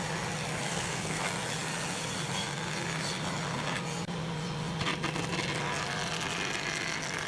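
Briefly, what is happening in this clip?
Jointer planing a pine board.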